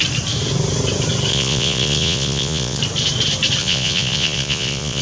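A steady low engine hum, with a high steady whine above it that grows and fades and scattered faint ticks.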